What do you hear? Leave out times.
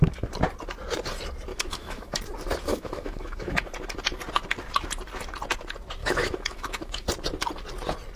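Close-up eating sounds of a person chewing soft yellow balls and cherry tomatoes: steady chewing and mouth noises with many quick, small clicks and no break.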